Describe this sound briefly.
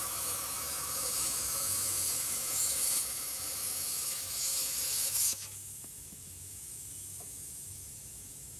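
Plasma cutter cutting a window through a steel truck frame rail.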